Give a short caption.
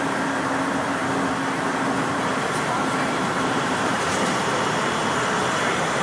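Inside a 2006 IC CE school bus at highway speed, its International DT466 diesel engine and the road noise make a steady drone.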